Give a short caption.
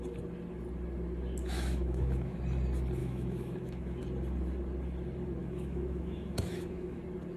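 A steady low rumble with a faint hum in the background, broken by a handful of light taps and paper rustles as a spiral notebook is handled and written in on a desk.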